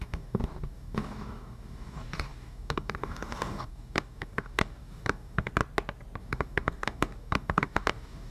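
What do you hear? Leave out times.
Long fingernails tapping and scratching on a kraft-paper card, a dense run of quick clicks and scrapes.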